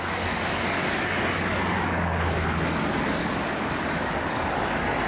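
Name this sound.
background noise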